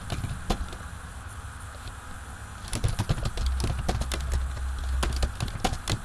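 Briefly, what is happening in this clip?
Computer keyboard being typed on: irregular key clicks, over a steady low rumble.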